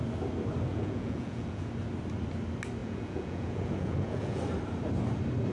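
Commuter train running, heard from inside the carriage: a steady low rumble of the running gear with a faint steady hum over it. A single sharp click comes just under three seconds in.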